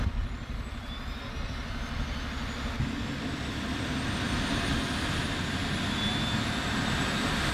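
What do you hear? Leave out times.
Eurocopter EC135 rescue helicopter starting up.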